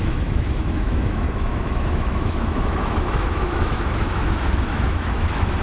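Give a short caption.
Freight cars of a mixed manifest train (covered hoppers, tank cars and autorack cars) rolling past on steel rails: a steady rumble of wheels on track.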